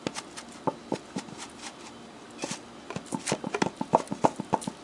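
Adobo seasoning shaken from its container over a stainless-steel bowl of conch meat: a run of light, irregular clicks and taps, coming faster in the last two seconds.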